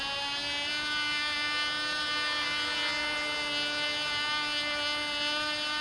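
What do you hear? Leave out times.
Cox TD .049 two-stroke glow engine running flat out on a control-line model plane, a steady high-pitched buzz.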